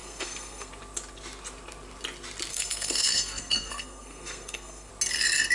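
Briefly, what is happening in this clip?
Cutlery clinking and scraping on a plate while a fish burger is cut and eaten.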